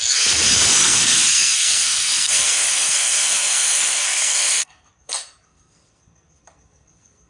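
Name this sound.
grinder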